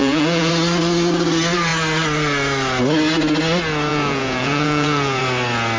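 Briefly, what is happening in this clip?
Kawasaki KX125 single-cylinder two-stroke motocross engine ridden hard, its revs climbing and falling again and again as the throttle is opened and closed.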